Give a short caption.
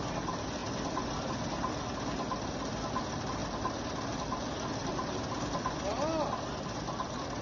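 Leyland OPD2/1 double-decker bus's six-cylinder Leyland O.600 diesel engine idling steadily.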